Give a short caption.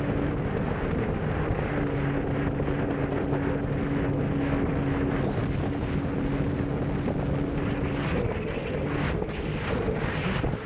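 Jet ski running at speed across open water: a steady engine drone that comes and goes under a loud rush of wind on the microphone and water spray.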